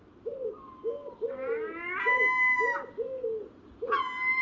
Chickerell Town wakes up
rec 8am sun 5.6.11